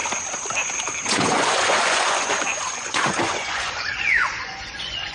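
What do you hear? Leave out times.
Macaques leaping into a river and swimming: a few splashes.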